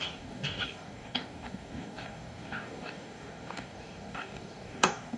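A person chewing food close to the microphone: soft wet mouth clicks and small crackles, with a sharper click about five seconds in.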